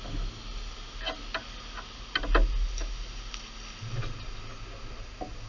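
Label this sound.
water splash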